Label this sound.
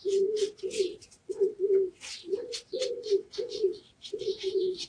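dove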